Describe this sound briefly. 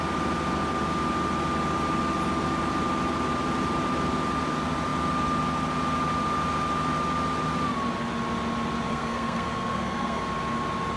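Kalmar DC13-600 heavy forklift's diesel engine running at idle.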